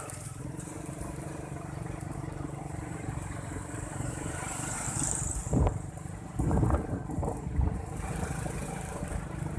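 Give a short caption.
Motorcycle riding along a street, heard from a phone mounted in the rider's helmet: steady engine and wind noise, with a few short louder surges.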